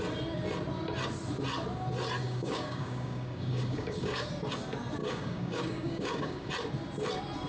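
Hog intestine being scraped along a wet wooden cutting board with a hand tool, in rasping strokes about twice a second. This is the scraping that strips the lining off to make sausage casing.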